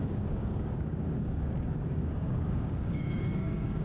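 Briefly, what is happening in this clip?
Loud steady wind and road rumble on a bicycle's handlebar-mounted action camera while riding through town traffic.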